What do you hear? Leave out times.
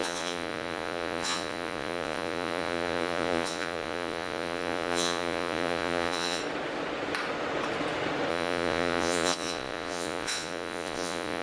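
Steel spoon stirring chopped boiled potatoes, onion and tomato in a ceramic bowl.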